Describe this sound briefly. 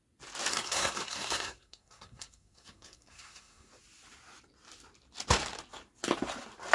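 Cardboard pizza boxes and paper wrapping being handled and moved: bursts of rustling and crinkling.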